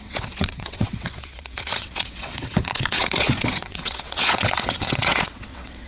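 Hands tearing open the wrapper of a baseball card pack, 2019 Topps Allen & Ginter, with crinkling and ripping in uneven bursts that are loudest between about two and a half and five seconds in. Near the end there is only the faint handling of the cards.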